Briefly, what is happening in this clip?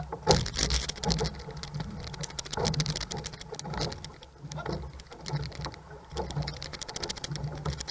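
Water splashing and rushing along the hull of a six-man outrigger canoe under way, with paddle blades striking the water and a constant low rumble.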